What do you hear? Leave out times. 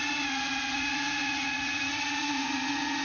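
iFlight Protek 35 FPV cinewhoop drone in flight: the steady whine of its motors and ducted propellers.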